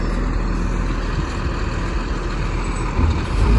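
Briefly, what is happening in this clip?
Diesel engine of an automated side-loader garbage truck running, revving up in surges several times as the truck manoeuvres.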